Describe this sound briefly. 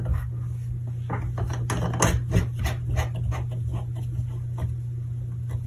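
Gooseneck arm of a tablet holder being bent into position by hand.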